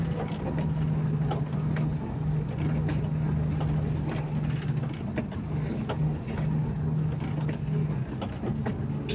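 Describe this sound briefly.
Bus engine running steadily, heard from inside the cab, with frequent light rattles and clicks from the cabin.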